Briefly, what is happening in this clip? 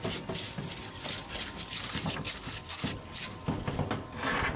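A stiff brush scrubbing a motorcycle's bank of four carburettors in a parts-washer tub of solvent.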